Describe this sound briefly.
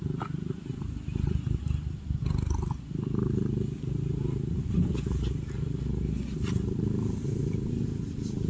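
Black domestic cat purring faintly and steadily while being petted, a continuous low rumble, with a few faint scratchy rustles over it.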